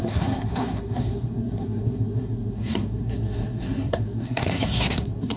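Pokémon trading cards handled in the hands, the card stock sliding and rustling against itself with soft, scattered clicks as the stack is turned and fanned out.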